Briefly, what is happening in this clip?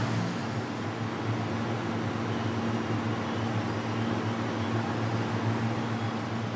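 Steady mechanical hum and hiss of a model railway layout with trains running, with a low drone under it.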